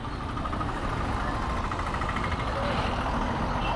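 Honda CBR 250R's single-cylinder engine running as the motorcycle rides slowly through dense city traffic, mixed with the steady noise of the vehicles around it.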